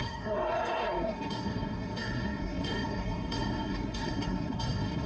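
Toy steam locomotive's horn sounding once for about a second, then its running sound: a steady whine with a regular clatter as it rolls along the track.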